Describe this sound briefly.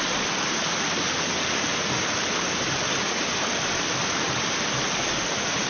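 Shallow mountain stream rushing over rocks at close range: a steady, even rush of water.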